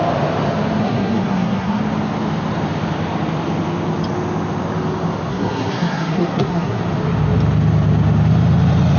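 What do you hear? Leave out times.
Motor vehicle engine and road traffic noise.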